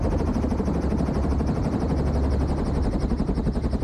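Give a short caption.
Robinson R44 Raven II helicopter's rotor chopping steadily over its running piston engine as it sets down at the fuel pad.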